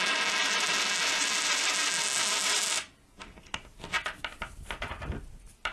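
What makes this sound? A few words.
metallic rattle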